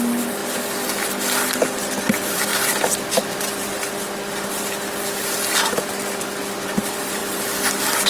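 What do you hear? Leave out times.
Scattered small clicks and taps of a mini iron and fabric being handled on a padded pressing mat, over a steady low electrical hum.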